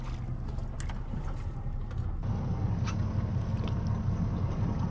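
Steady low rumble of a fishing boat at sea, with a few light clicks and knocks; about two and a half seconds in it changes abruptly to a rougher, noisier rumble.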